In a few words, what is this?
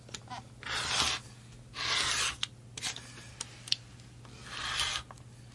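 rotary cutter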